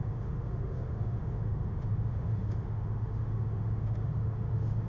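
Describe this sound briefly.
Car cabin noise while driving at highway speed: a steady low drone of engine and tyres on the road.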